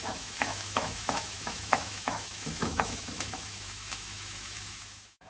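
Diced onion sizzling in hot oil in a frying pan, with frequent clicks and scrapes from a wooden spatula stirring it. The onion is being sautéed until soft. The sound cuts out briefly about five seconds in, then the sizzling resumes.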